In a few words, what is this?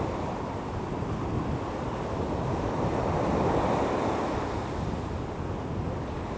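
sea waves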